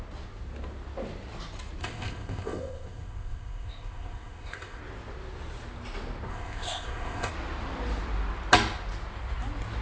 cologne, aachenerstrasse, cafe schmitz
soundmap: köln/ nrw
cafe schmitz, morgens, geschirr geräusche, kaffee zubereitung, hintergrungsverkehr der aachener strasse
project: social ambiences/ listen to the people - in & outdoor nearfield recordings - listen to the people
5 June 2008